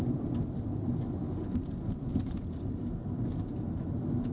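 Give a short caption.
Car driving on a gravel road, heard from inside the cabin.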